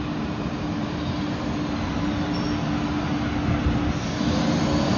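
MBTA Green Line light-rail train approaching, its running noise growing steadily louder, with a steady hum throughout and a hiss coming up about four seconds in.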